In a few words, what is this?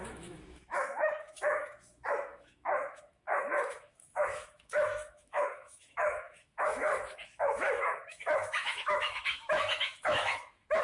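dog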